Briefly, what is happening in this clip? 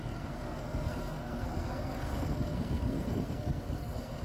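Tractor engine idling steadily, with an uneven low rumble over it.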